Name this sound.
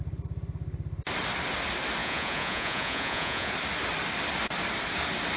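rain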